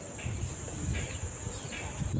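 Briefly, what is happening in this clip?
Insects droning steadily at a high pitch.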